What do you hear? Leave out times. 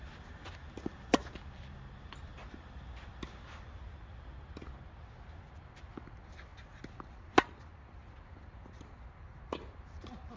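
Tennis balls struck by rackets and bouncing during singles rallies.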